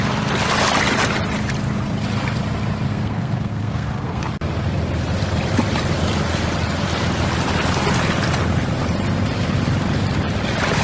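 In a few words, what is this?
sea waves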